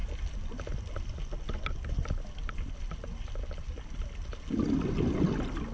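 Underwater recording: a scuba diver's regulator exhaling, a gush of bubbles about four and a half seconds in, over a steady low rumble of water against the camera housing and scattered faint clicks.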